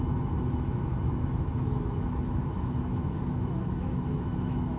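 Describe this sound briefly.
Jet airliner cabin noise while taxiing: the engines run at idle, giving a steady rumble with several steady hums.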